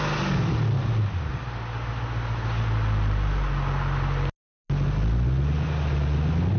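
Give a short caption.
Mercedes-Benz E55 AMG's supercharged 5.4-litre V8 revved at standstill through an aftermarket muffler kit, the exhaust note rising and falling with each press of the throttle.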